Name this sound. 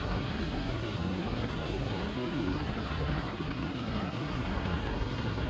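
go-kart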